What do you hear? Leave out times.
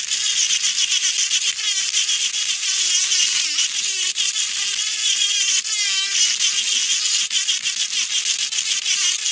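Handheld Dremel rotary tool with a thin bit grinding into fossil shell rock: a faint, steady high-pitched whine that wavers slightly as the bit bites.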